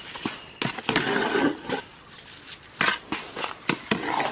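Long metal stirring ladle scraping and knocking against the inside of a large aluminium cooking pot as thick khichuri is stirred: a string of irregular clacks and short scrapes.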